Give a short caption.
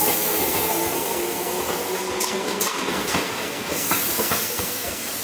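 Tobu 10000-series electric train of six cars, a four-car unit coupled to a broken-down two-car unit, rolling slowly past. Its wheels click over rail joints.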